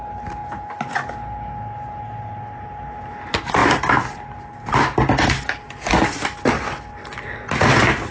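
Cardboard toy-train box being handled and pulled open: several loud crinkling, crunching bursts starting about three and a half seconds in, over a faint steady whine.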